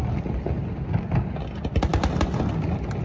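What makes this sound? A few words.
fireworks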